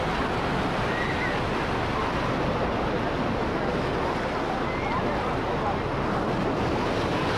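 Ocean surf washing up on a beach, a steady rush of waves that grows a little louder about six and a half seconds in.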